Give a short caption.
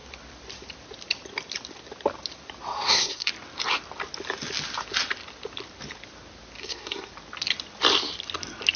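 Close-miked eating sounds: a person biting and chewing braised beef knuckle meat off the bone, with irregular sharp crunches and smacks throughout.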